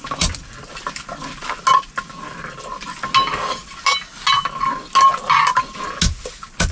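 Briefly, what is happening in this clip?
Metal cooking pots and utensils clinking and knocking at a wood-fired hearth.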